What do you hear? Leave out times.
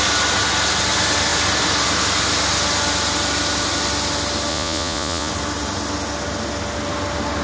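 Fan-type snow gun running.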